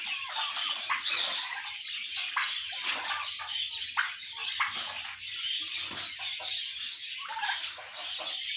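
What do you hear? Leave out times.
A yard of domestic turkeys and chickens with other birds calling: a dense, continuous chatter of high chirps and squawks.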